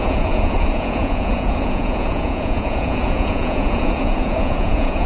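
Heavy rain falling as a steady, loud hiss.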